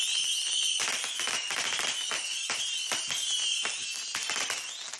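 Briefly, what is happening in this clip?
Firework cake going off: a run of shrill whistles, each wavering around the same high pitch, one after another, over dense crackling and popping.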